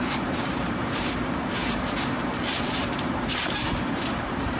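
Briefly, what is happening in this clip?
Steady hum of an air-conditioning unit right at the microphone.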